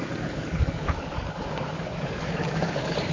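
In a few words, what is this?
running water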